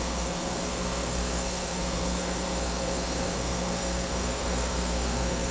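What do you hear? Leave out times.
Steady electrical hum with hiss and no other sound.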